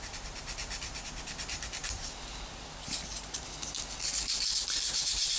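Small 3D-printed plastic model part being rubbed by hand with a small abrasive tool, in quick, even back-and-forth strokes: its gluing edges are being dressed to remove shine and leftover tabs and give the glue a key. The strokes are faint at first and grow much louder about four seconds in.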